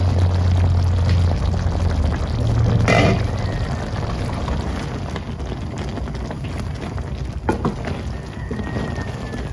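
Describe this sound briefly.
Creamy milk-and-cream pasta sauce with spaghetti simmering and bubbling steadily in a nonstick pan, with a few sharp clicks spread through it.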